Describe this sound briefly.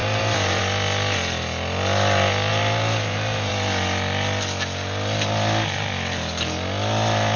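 Chinese-made Honda-copy four-stroke backpack brush cutter running under load while cutting grass, its engine pitch rising and falling over and over as the cutting head swings through the grass.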